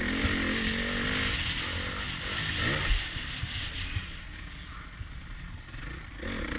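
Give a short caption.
Motocross bike engine heard from onboard, its revs rising and falling several times as the rider opens and closes the throttle around the track. Wind rush on the microphone and occasional knocks from bumps come through with it.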